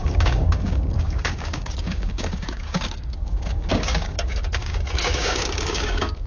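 Metallic clicks and clinks of a steel ammunition can being handled and a belt of machine-gun cartridges being pulled and rattled, with a longer rustling rattle about four and a half seconds in. A low steady rumble sits underneath.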